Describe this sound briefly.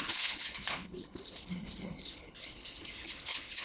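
Dry, papery onion skins crackling and rustling as they are peeled off with a small knife, in faint irregular scrapes with a few light clicks on a wooden cutting board.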